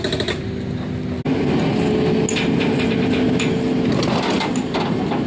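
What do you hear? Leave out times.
Hitachi excavator's diesel engine running with a steady hum, under scattered metallic clinks and knocks.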